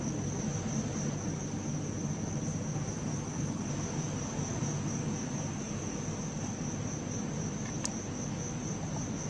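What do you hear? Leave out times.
Crickets chirring in a steady, high, continuous trill, over a low steady rumble.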